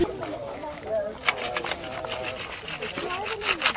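A short laugh, then faint, low voices with a few light scrapes of a tool in dry soil.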